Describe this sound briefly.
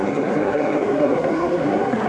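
Heavy earthmoving machine's diesel engine running hard at high throttle, with a whine whose pitch drifts slowly up and down as the load changes.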